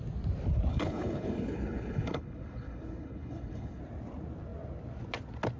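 Skateboard slapped down onto asphalt, its wheels rolling over rough pavement for a second or so, then two sharp clacks close together near the end as the board pops against a concrete curb.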